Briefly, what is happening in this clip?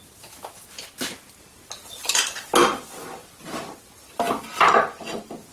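Wooden handscrew clamp being worked and set against a board on a wooden workbench: a string of separate hard wooden knocks and clunks.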